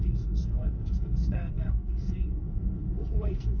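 A van driving, heard from inside its cabin as a steady low road and engine rumble, with a man talking over it.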